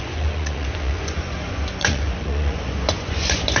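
A few sharp plastic clicks, the strongest about halfway through and three more close together near the end, as the reverse switch on a used electric die grinder is flipped back and forth.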